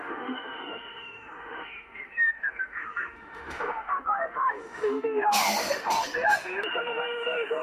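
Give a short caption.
Yaesu FT-710 HF transceiver's receiver audio as the VFO is tuned across the 40-metre band in LSB: narrow, tinny single-sideband voices slide up and down in pitch as each station is tuned through, on a band crowded with stations packed close together.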